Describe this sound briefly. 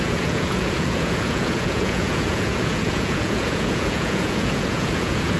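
River water rushing steadily over shallow rapids, an even, unbroken rush.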